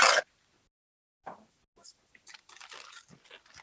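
A short crisp crinkle from a plastic disposable piping bag being handled around its metal piping tip, lasting about half a second at the start, then near silence.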